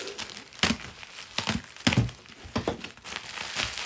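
Bubble wrap crinkling and crackling as it is cut with a utility knife and pulled apart by hand over a cardboard box. Several sharp cracks come through, the loudest about a second in and about two seconds in.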